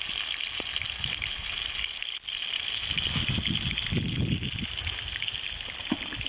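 Steady wash of small waves on a sandy beach, with a louder low rush from about two and a half to four and a half seconds in.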